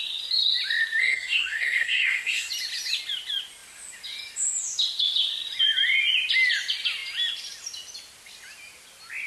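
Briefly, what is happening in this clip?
Many birds chirping and singing at once in a busy, overlapping chorus of high, quick chirps and whistles, swelling and easing in waves.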